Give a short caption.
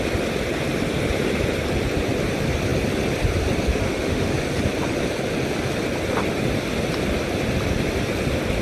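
Steady rush of a flowing river or stream, with a few sharp clicks and occasional low rumbles of wind on the microphone.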